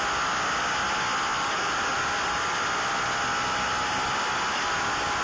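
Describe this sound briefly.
Onboard sound of a racing motorcycle at speed on a circuit: the engine running hard under heavy wind rush on the microphone.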